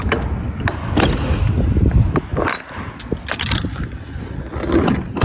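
Metal clanks, knocks and rattles of a truck's perforated galvanized steel loading ramp being lifted and slid into its stowage slot under the truck bed until it locks in. A dozen or so sharp knocks, some ringing briefly, with the loudest bunched around the middle and a second and a half from the end.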